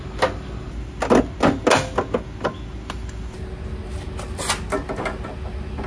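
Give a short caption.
Clear plastic trim beading being pressed onto the edge of a Vespa LX legshield: scattered sharp clicks and snaps at irregular intervals.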